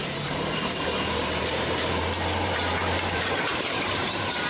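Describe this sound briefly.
Steel tongs scraping and clanking against a steel wok as noodles are stir-fried over a gas burner, over steady street traffic noise.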